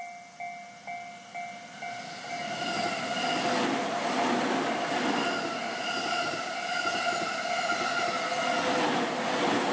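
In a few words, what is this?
passing train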